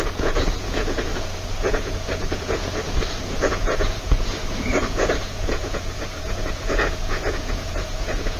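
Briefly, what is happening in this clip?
A Jinhao 85 fountain pen's thin extra-fine nib scratching across notepad paper in many short, irregular strokes as words are handwritten. The nib is a scratchy one.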